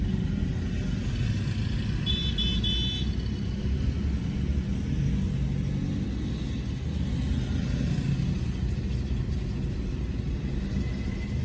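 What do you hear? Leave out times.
City road traffic heard from a moving vehicle: a steady low rumble of engines and tyres.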